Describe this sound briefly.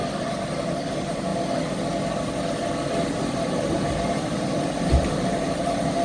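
Electric grooming clippers running with a steady hum while clipping a dog's hair.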